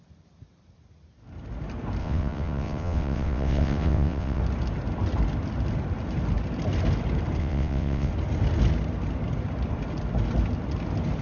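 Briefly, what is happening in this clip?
Van driving at highway speed, heard from inside the cab.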